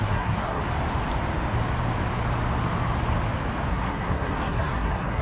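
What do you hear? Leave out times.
City road traffic passing steadily.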